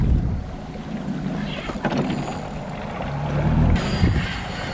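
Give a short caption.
Wind on the microphone and water lapping and slapping against the hull of a small flats skiff, with scattered knocks and splashes.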